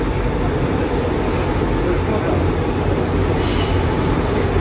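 Cabin sound of an MTR M-Train metro car running on the line: a steady low rumble of wheels on rail and running gear, with a faint, brief higher-pitched sound about three and a half seconds in.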